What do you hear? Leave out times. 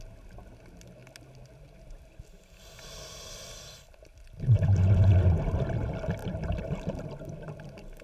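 Scuba diver breathing through a regulator underwater.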